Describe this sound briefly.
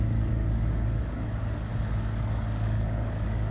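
Dinghy outboard motor running steadily underway, a low, even engine hum with the rush of noise around it.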